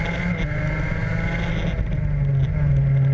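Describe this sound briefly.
Vehicle engine heard onboard during a racetrack lap, running at fairly steady revs.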